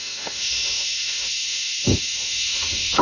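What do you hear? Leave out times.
Insects shrilling steadily in the background, changing abruptly in loudness from shot to shot. Scattered sharp knocks and thuds from hand-tool work on the wooden house frame come through it.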